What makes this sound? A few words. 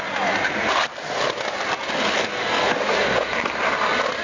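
skateboard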